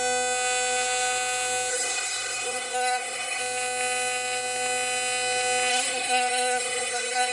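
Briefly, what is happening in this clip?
AC TIG welding arc on aluminium: a steady electric buzz made of several even tones.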